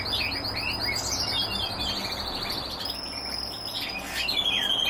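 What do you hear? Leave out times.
Small caged songbirds singing continuously: overlapping high whistled phrases and fast trills mixed with many short chirps and twitters.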